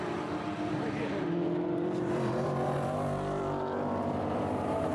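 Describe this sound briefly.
Racing cars passing at speed, several engines at once, their notes climbing under acceleration and dropping at each gear change.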